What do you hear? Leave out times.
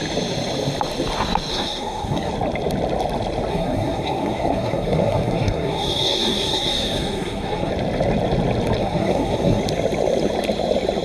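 Underwater scuba-dive sound through a camera housing: a steady muffled rush of water and bubbles.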